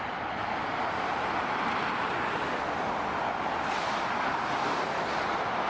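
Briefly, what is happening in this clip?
Steady motorway traffic: lorries and cars passing below, a continuous wash of tyre noise with the diesel engines of heavy goods vehicles.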